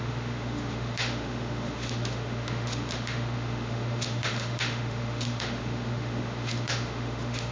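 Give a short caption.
Steady low hum.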